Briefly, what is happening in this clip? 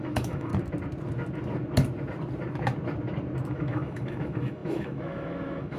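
A desktop sticker-making machine at work.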